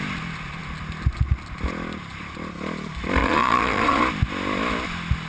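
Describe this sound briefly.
Motocross bike engine heard from a helmet-mounted camera, revving up and falling back again and again as the rider accelerates and shifts around a dirt track.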